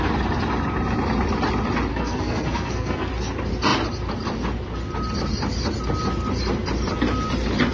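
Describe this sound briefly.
Caterpillar 315F tracked excavator's diesel engine running steadily as the machine travels on its tracks.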